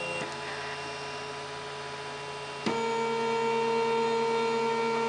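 FlashForge Creator 3D printer's stepper motors whining steadily as the machine moves its nozzles into position for bed levelling. About two and a half seconds in there is a click, and the whine then becomes louder as the extruder carriage travels.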